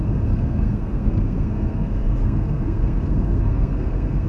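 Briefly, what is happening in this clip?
Steady low rumble of road and engine noise from a moving vehicle driving at night.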